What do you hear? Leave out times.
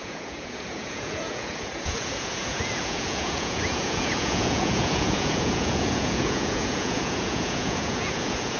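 Ocean surf breaking on a sandy beach.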